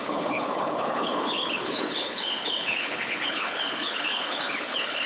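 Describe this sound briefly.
Small birds chirping in quick, short high notes over a faint steady outdoor hiss.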